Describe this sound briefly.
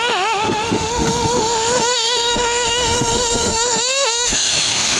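Nitro-powered RC buggy's small two-stroke glow engine running at high revs with a high-pitched note that wavers up and down with the throttle; the engine is not yet tuned.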